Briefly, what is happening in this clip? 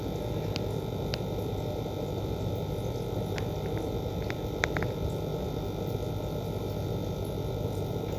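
Steady low hum and rushing noise of running aquarium equipment.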